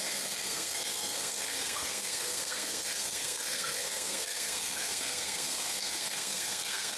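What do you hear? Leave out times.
Steady hiss of running water, even and unbroken.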